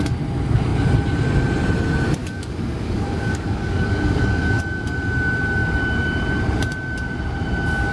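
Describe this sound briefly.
CC 203 diesel-electric locomotive hauling a passenger train past at speed: a steady low engine and running-gear rumble with scattered clicks of wheels over the rail.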